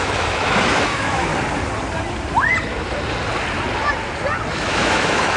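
Small waves washing in over the sand at the water's edge: a steady hiss that swells about half a second in and again near the end.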